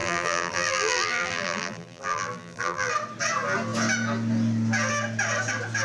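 Free-jazz saxophone blown hard in harsh, overblown honks and screeches, with the drum kit playing behind it. The sax drops away briefly about two seconds in.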